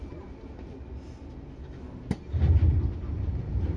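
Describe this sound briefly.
Seibu 2000 series electric train heard from inside the car above the line breaker: a steady low running rumble.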